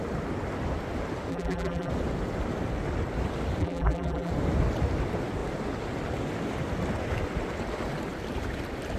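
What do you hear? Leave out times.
Small ocean waves washing and splashing over a low rocky shore: a steady rush of surf with no break. Wind buffets the microphone underneath it as a low, gusty rumble.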